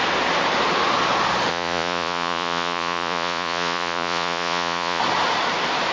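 Steady rushing of river current heard through an underwater camera, with a faint low hum underneath.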